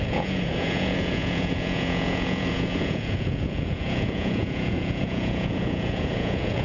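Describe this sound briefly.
Ducati Multistrada 1200S's L-twin engine running under way, mixed with heavy wind rush over the bike-mounted camera. The engine note climbs a few times as the throttle opens through the bends.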